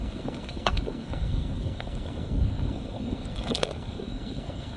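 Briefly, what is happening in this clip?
A pot of rice and lentil khichuri at a rolling boil, bubbling steadily.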